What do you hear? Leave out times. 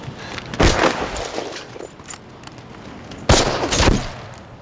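Rifle shots.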